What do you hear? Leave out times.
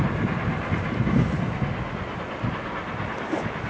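Reading & Northern T1 No. 2102, a 4-8-4 steam locomotive, working as it approaches: a pulsing low exhaust beat over a steady hiss.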